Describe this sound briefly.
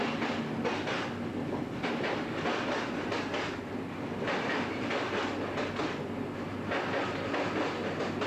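RER MI79 electric train running, heard from inside the cab.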